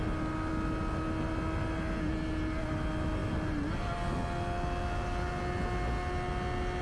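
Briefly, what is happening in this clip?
2005 Kawasaki ZX-6R inline-four motorcycle engine running at steady highway cruising speed under a constant wind rush.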